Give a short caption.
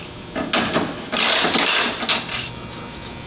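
Hand ratchet wrench clicking in short runs, with quiet gaps between, as bolts on the transmission are loosened for its removal.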